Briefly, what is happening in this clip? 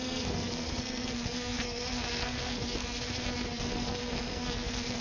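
Camera drone's motors and propellers whining steadily at one constant pitch while it hovers, over a continuous rushing noise.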